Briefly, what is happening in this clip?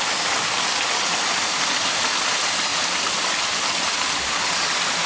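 A steady hissing noise.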